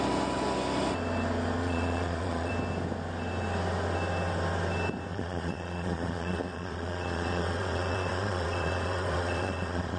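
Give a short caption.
Heavy construction machinery engine running steadily, its pitch changing at a couple of points.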